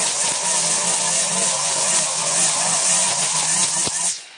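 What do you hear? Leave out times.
Petrol two-stroke string trimmer (weed eater) running at high revs as it cuts down long grass, its line whirring through the growth.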